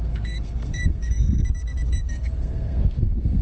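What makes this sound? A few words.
pinpointer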